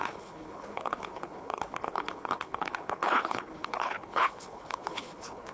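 Long fingernails tapping and scratching on a cardboard eyeshadow palette held close to the microphone: a run of sharp, irregular clicks, with two louder rustling scrapes about three and a half and four and a half seconds in.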